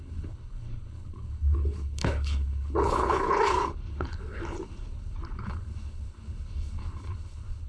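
A tabby cat purring steadily as she is stroked, a continuous low rumble. A sharp click comes about two seconds in, and there is a short burst of rustling near the middle as she rolls her head against the mat.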